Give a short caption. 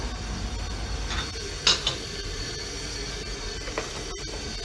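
Kitchenware on a hob being moved about with a foot.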